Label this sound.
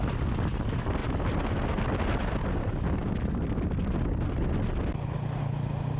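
motorcycle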